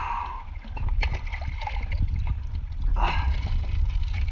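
Shallow sea water splashing and sloshing around people wading, with a steady low rumble underneath and a sharp knock near the end.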